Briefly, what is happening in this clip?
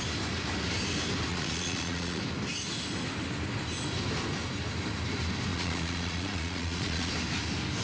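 Freight train of coal hopper cars rolling past.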